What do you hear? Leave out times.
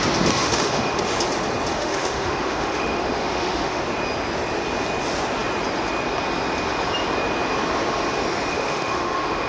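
Steady rushing background noise on a cruise ship's open deck, with a faint high steady whine.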